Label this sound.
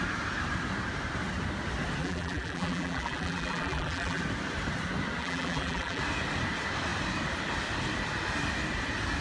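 freight train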